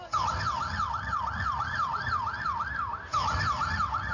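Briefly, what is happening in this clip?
Emergency vehicle siren in a fast yelp.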